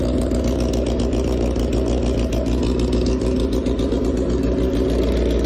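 Honda CBR1000RR's inline-four engine idling steadily, still warming up after a cold start.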